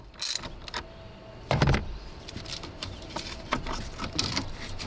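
Hands and a socket tool working the negative cable off a car's 12 V battery terminal: scattered clicks and knocks of metal and plastic, with one loud thump about two seconds in.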